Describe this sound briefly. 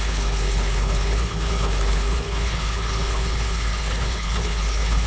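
Doosan DX140W wheeled excavator's diesel engine running steadily under work.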